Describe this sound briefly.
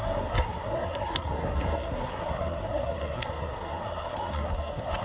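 Wind rushing over the microphone and the road noise of a bicycle in motion, a steady rumble with scattered sharp clicks.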